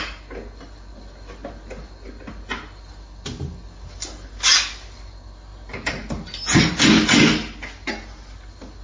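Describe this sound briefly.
Makita cordless driver run in a few short bursts, turning the wall cabinet's hanging-bracket adjuster screw that raises or lowers the unit to level, among clicks and knocks of handling the cabinet.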